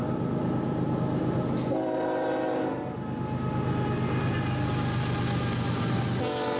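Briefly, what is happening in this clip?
CSX diesel freight locomotive air horn blowing a crossing sequence.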